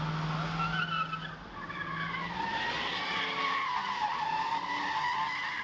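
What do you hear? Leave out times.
Car tyres squealing almost without a break as a car spins donuts, the squeal wavering up and down in pitch.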